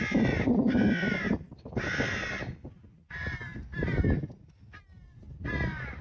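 A bird calling, six loud calls of about half a second each, three close together at the start and the rest more spaced out.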